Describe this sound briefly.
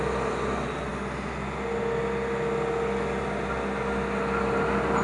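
Excavator engine running steadily while its bucket and thumb scrape and knock against wood and sheet-metal demolition debris.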